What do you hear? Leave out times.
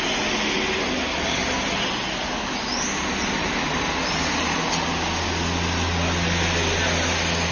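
Street traffic noise.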